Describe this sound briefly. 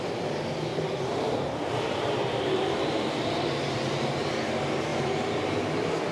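A pack of modified street dirt-track race cars running hard around the oval. Several engines at high revs blend into one steady din whose pitches rise and fall slightly.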